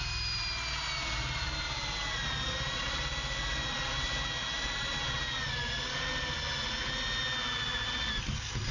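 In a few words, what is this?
electric drill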